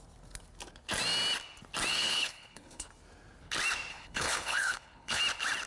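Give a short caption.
Plastic clicks and rustling as the engine's wiring-harness connectors are unplugged and the harness is lifted away.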